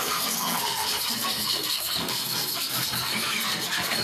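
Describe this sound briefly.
Live experimental noise performance.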